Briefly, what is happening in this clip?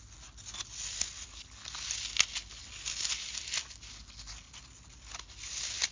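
Dry, unsoaked green floral foam crushed and broken apart by hand: dense, irregular crunching with many sharp crackles.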